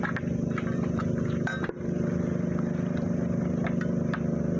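A small engine running steadily at one speed, with an even pulse and no change in pitch. A few light clicks sound over it.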